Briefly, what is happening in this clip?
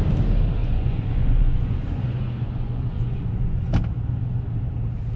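Dodge Ram 1500's 5.7 HEMI V8 and road noise heard from inside the cab while it cruises on the motorway: a steady low rumble.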